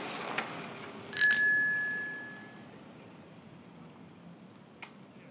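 Bicycle bell rung with two quick strikes about a second in, its bright tone ringing on for about a second.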